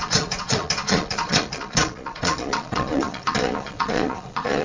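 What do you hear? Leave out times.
Ceiling fan running badly out of balance, with all three blades on one side.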